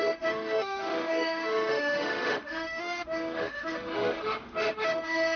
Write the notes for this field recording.
mr. marian from romania plays accordion in front of the shopping centre